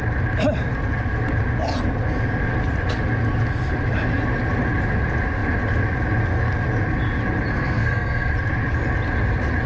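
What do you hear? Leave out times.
Steady wind rush and rumble over the microphone of a camera on a racing bicycle in motion.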